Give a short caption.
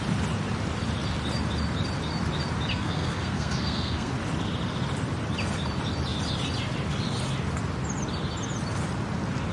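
Nature ambience.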